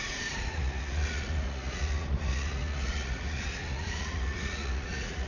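Tormach 1100MX CNC mill running a program cycle: a steady motor whine over a low hum, with fainter tones that slide down and back up as the axis drives move the table.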